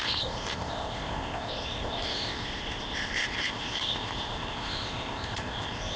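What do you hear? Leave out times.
Hook knife slicing shavings out of the bowl of a spalted birch spoon: short scraping cuts at irregular intervals. Birds chirp in the background throughout.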